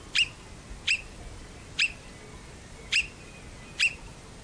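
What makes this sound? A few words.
marmot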